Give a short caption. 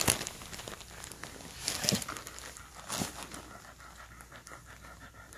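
Airedale Terrier bitch panting in labour while whelping, with rustling of the bedding sheets under her.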